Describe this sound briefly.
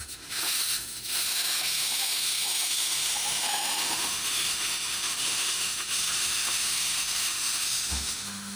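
Mixed bird seed and grains pouring from a plastic bag into a plastic-bottle bird feeder.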